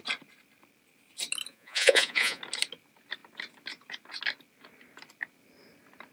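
Small scissors snipping open a plastic pouch, then the pouch crinkling and crackling as it is squeezed out, loudest about two seconds in, followed by a run of smaller crinkles.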